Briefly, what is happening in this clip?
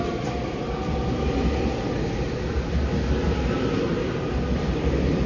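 A twelve-car EMU3000 electric express train pulling out and gathering speed, with a steady rumble under a whine that rises in pitch as it accelerates.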